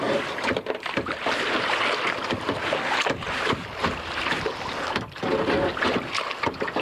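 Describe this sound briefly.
Choppy lake water splashing and slapping against a kayak's hull, with paddle strokes and wind on the microphone.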